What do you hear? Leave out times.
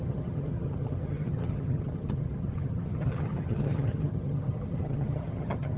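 Steady low rumble of a car's engine and tyres heard inside the moving car's cabin.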